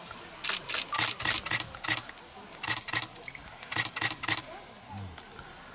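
Camera shutters firing in three bursts of rapid clicks, several a second: the first and longest about half a second in, shorter bursts at about two and a half and three and a half seconds in.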